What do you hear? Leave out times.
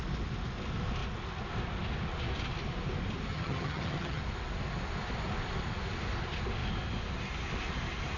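Wind rushing over the microphone of a camera carried on a racing bicycle at speed: a loud, steady, deep rushing noise with no pauses.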